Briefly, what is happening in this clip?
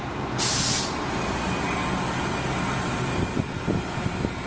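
Metra bilevel commuter train standing at the station with a steady diesel drone.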